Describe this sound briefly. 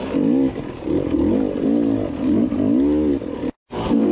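Dirt bike engine revving in repeated bursts, its pitch rising and falling as it works over rocks, with clattering from the trail.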